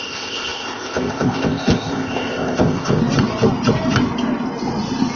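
Irregular clinks and knocks of metal cooking utensils against a street stall's iron griddle and steel pot, several a second for a few seconds, the sharpest one about four seconds in.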